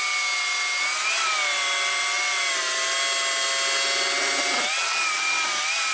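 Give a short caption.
Oregon CS1500 electric chainsaw cutting through a seasoned log.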